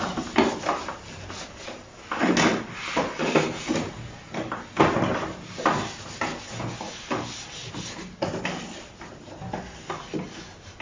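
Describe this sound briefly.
Hands handling and wiping the plastic casing of a new Epson EcoTank L3156 inkjet printer with a tissue: irregular rubbing and rustling.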